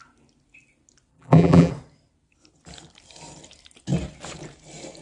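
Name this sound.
pouring sauce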